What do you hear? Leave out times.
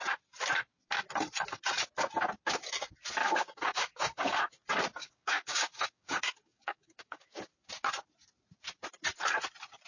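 Loose, dismantled pallet boards being handled and laid down on a concrete floor: irregular wooden knocks and clatters, with some scraping as boards slide into place.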